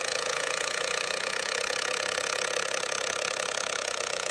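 Cordless impact driver starting abruptly and running continuously, driving a screw into the wooden poles of a fence jack: a steady, rapid hammering rattle.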